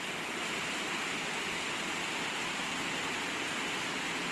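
Steady, loud rush of river water pouring over a weir and churning in the pool below, with no let-up.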